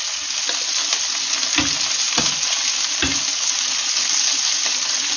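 Sliced onions frying in olive oil in a pan, a steady sizzle as they soften, with a few soft knocks as a slotted skimmer lifts boiled potato slices out of the pot.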